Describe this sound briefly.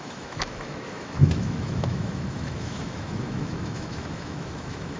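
Steady rain.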